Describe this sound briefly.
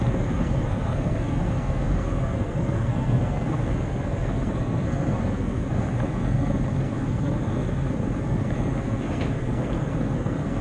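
HO-scale model camera train rolling steadily along the track, its wheels on the rails giving a constant rumble.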